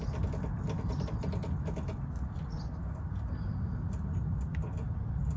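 Steady low background rumble with scattered faint clicks and ticks.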